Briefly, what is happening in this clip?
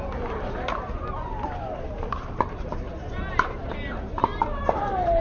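Pickleball rally: sharp pops of paddles striking the plastic ball, about ten hits at uneven spacing.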